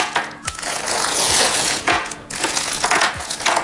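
Crinkly plastic wrapping rustling while small hard plastic toy pieces click and clatter onto a hard tabletop as they are tipped out of the container.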